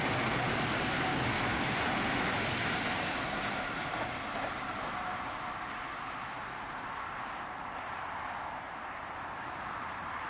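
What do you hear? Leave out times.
Electric passenger trains running on the main line.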